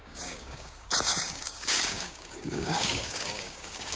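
Leafy branches rustling and scraping past as someone pushes through dense brush on foot, with a sharp click, like a twig snapping, about a second in.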